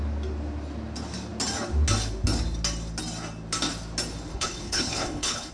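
Slotted metal spatula scraping and tossing whole spices as they dry-roast in a metal kadai. Brisk, even strokes, two to three a second, starting a little over half a second in.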